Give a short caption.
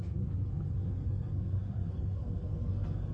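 Steady low rumble, with a few faint, scattered clicks.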